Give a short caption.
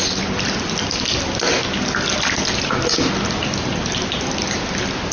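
A metal fork and a wooden spoon lifting and stirring rice vermicelli in a bowl of thick chilli sauce: soft wet stirring and dripping of sauce.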